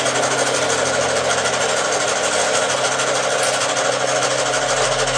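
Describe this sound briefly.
Electric sewing machine running at a steady fast speed, its needle stitching through fabric with a rapid, even rhythm of strokes.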